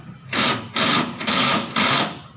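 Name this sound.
impact wrench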